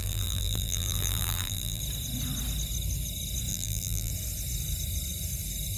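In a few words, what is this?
insects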